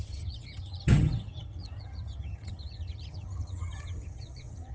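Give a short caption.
Young chicks peeping repeatedly, many short, high cheeps that fall in pitch.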